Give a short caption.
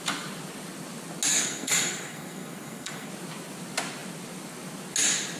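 Click-type torque wrench on the cylinder head bolts of a Detroit Diesel 3-53T: each sharp metallic click, with a brief ring, is the wrench releasing as a bolt reaches its set torque.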